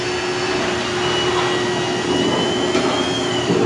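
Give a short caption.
Electric garage door opener raising a sectional garage door.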